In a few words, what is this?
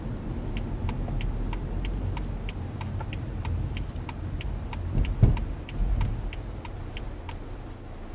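turn signal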